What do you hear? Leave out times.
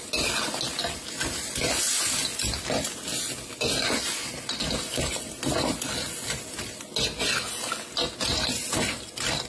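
Crab pieces sizzling in a wok.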